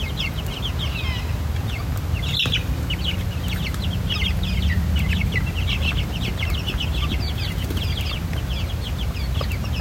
Soundscapes > Nature
Chicks in a backyard 08/19/2024
Sound of chicks in the backyard
farm, birds, chicks